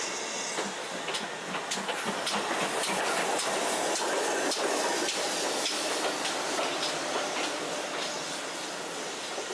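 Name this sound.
steam train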